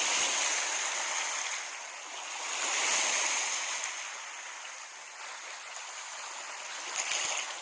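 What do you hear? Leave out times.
Small ocean waves breaking and washing up a sandy beach.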